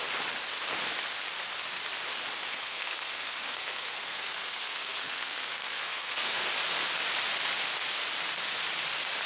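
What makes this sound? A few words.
rain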